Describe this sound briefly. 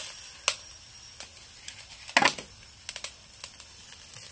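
Beef omasum grilling on a wire net over a charcoal shichirin: irregular sharp pops and crackles.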